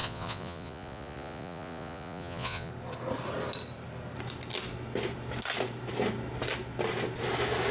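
A metal utensil clinks against a glass measuring cup as a powdered-sugar glaze is stirred, about three clinks a second for the first second. Later come scattered light knocks and rustling as baked cookies are pushed together on parchment paper.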